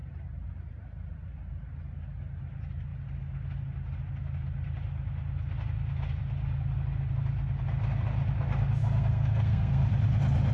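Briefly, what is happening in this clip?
GE U20C (GEU-20) diesel-electric locomotive approaching at speed, its diesel engine drone growing steadily louder.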